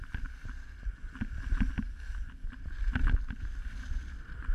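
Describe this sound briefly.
Wind buffeting the action camera's microphone at skiing speed, with skis hissing and scraping over groomed snow through a series of turns.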